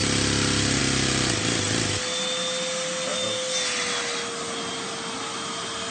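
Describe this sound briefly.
A Lego overhead-valve vacuum engine, powered by a vacuum cleaner's suction, runs fast over the vacuum cleaner's steady whine.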